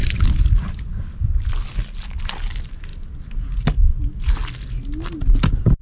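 Wet mud being mixed with water: irregular sloshing and squelching, with two sharp knocks partway through.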